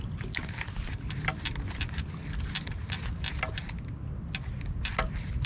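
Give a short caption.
Baitcasting reel being cranked after a cast.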